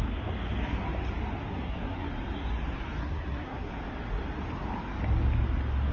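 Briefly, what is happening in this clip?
City street ambience: a steady wash of road traffic.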